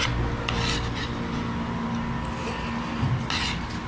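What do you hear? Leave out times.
Spoon and fork scraping and clinking on a plate while eating.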